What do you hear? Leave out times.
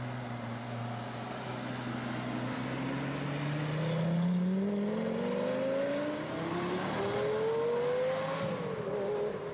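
Lamborghini Gallardo V10 exhaust under hard acceleration: the engine note climbs steeply in pitch, drops back, and after a quick rev climbs again in one long pull.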